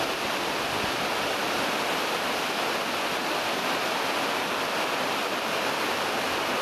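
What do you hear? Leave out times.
Waterfall rushing steadily, a dense even roar of falling water on rock.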